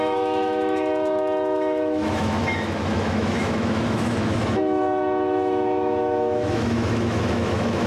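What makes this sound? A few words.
train horn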